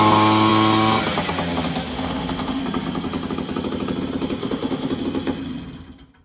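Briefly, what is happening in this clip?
Two-stroke moped engine running hard on a roller dynamometer.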